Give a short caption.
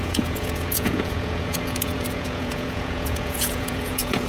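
Scattered clicks and taps of hands handling masking tape and cut plastic LED strip pieces on a workbench.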